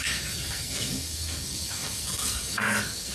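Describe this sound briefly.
Scattered clinks and knocks of dishes and utensils being handled at a kitchen counter.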